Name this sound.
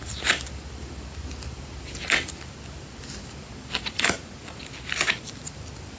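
slime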